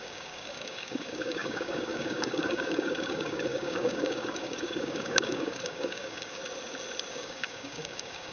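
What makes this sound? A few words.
scuba bubbles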